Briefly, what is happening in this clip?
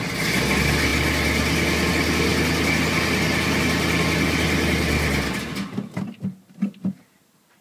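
1986 Chevrolet K5 Blazer's 350 V8, with headers and a Flowmaster exhaust, cranked on the starter against a bad flywheel.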